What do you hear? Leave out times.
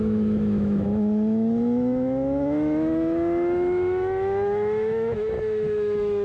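Yamaha R6 inline-four engine through a LeoVince full exhaust system, heard onboard. It rises and falls in pitch as the bike accelerates and slows, with brief sharp breaks at gear changes.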